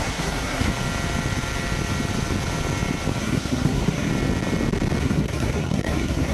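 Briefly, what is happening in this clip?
Cors-Air Black Bull two-stroke engine and pusher propeller of a flexwing microlight trike opening up to full power for the takeoff run.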